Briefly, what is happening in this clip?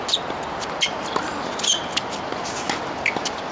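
Tennis balls bouncing and being hit on a hard court: about eight sharp, irregularly spaced pops, several with a short high ring, over a steady background hiss.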